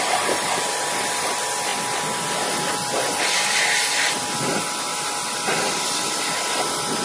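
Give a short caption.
Pressure washer spraying water into a car's front wheel well: a steady motor whine over the hiss of the jet.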